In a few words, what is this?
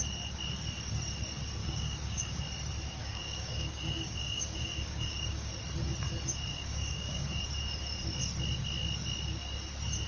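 cricket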